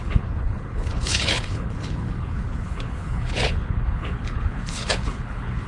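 Gloved hand wiping a rag of acid hull cleaner along a fiberglass boat hull: a few brief wiping strokes, about one a second or so, over a steady low hum.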